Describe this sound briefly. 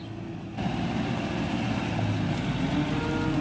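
Kramer wheel loader's engine running steadily under a wavering whine, while it works a hydraulic beet washer bucket.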